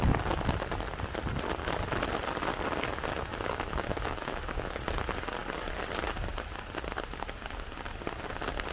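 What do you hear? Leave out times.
Heavy rain falling steadily, a dense patter of drops on surfaces.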